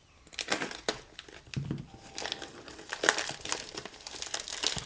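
Packaging crinkling and rustling as hands rummage through and pull at a mailed package, a quiet run of irregular crackles.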